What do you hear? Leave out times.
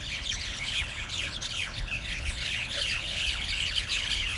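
A communal roost of common mynas: the massed chatter of many birds calling at once, with overlapping squawks, chirps and whistles.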